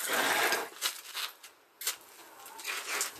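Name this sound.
tool on concrete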